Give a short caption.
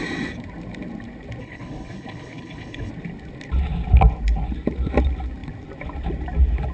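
Scuba diver's breathing through a regulator, heard underwater.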